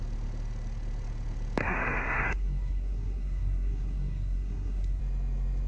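Cessna 177 Cardinal's piston engine idling just after start, a steady low drone. About one and a half seconds in, a short burst of intercom hiss cuts in, and then the engine picks up slightly to a louder, higher idle.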